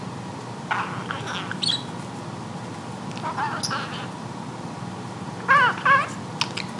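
Budgerigar giving scattered short chirps, then a brief wavering warble of chatter about five seconds in, with a few sharp clicks between the calls.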